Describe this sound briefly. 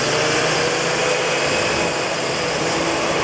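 ATASD prototype amphibious trimaran (hovercraft–airboat hybrid) running at speed on water: its engine and ducted propeller fan make a loud, steady drone over the hiss of spray. The pitch dips briefly and recovers a few times.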